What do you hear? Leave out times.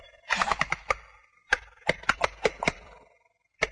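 Collared peccary and jaguar fighting: a run of sharp clacks and cracks coming in quick irregular clusters.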